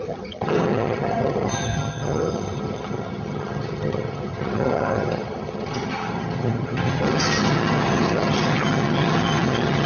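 A door thuds shut about a second in, then indistinct background noise with faint voices. The noise steps up louder about seven seconds in.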